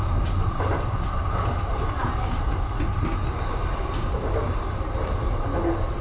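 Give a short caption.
Joban Line electric commuter train running on the rails, heard from inside the front car: a steady rumble with scattered clicks from the wheels over rail joints.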